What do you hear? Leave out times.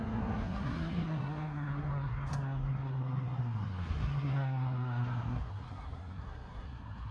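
Several racing cars' engines passing on a circuit one after another, their pitch climbing and dropping as they accelerate and shift gears.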